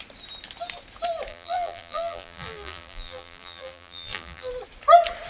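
A dog whimpering: a run of short, high whines, about two a second, starting about a second in and louder near the end.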